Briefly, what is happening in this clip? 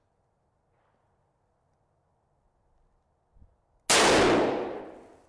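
A single shot from a revolver chambered in .500 Bushwhacker, firing a 400-grain copper solid bullet.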